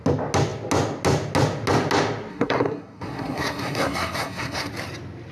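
A claw hammer strikes about seven sharp blows, roughly three a second, driving a nail into a wooden door frame. Then a hand saw cuts through the wood in quick, even rasping strokes, with a sharp knock near the end.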